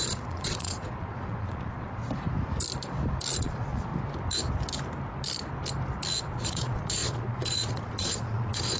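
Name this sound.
ratchet wrench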